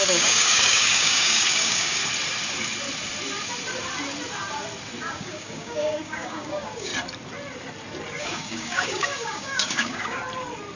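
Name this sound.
sizzling pan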